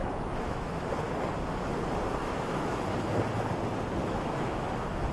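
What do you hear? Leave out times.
Wind buffeting the microphone over the steady wash of surf and waves in an inlet, with the faint drone of boat engines.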